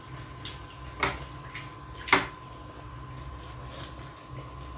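Close-up eating sounds: soft wet chewing and lip smacks as fried rice and chicken are eaten by hand, with two sharper clicks a little over a second in and about a second later. A faint steady hum runs underneath.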